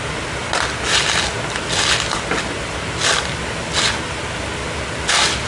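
Computer hardware being handled during PC assembly: a sharp click about half a second in, then several short scraping and rustling sounds with a few small clicks in between.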